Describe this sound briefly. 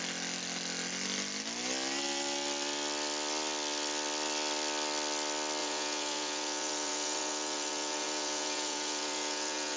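A freshly rebuilt OS FS-91 Surpass four-stroke glow engine turning a 14x6 propeller catches and runs steadily.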